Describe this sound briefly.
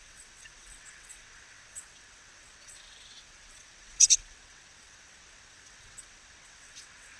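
Small garden birds calling: scattered high, thin chirps and two short trills, over faint outdoor ambience.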